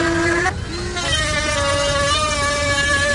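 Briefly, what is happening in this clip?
Dremel rotary tool running with a cutting bit as it cuts a slot in the plastic blank of a UTV's dash switch panel.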